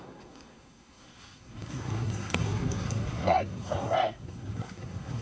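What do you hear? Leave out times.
A group of horses moving off across dry ground, their hoofbeats under a steady low rumble of wind on the microphone.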